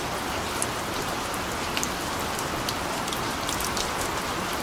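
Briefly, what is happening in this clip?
Steady rain falling.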